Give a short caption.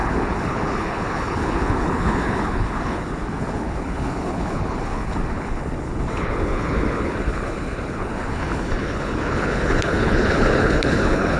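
Surf breaking and washing up a sand beach, with wind buffeting the microphone.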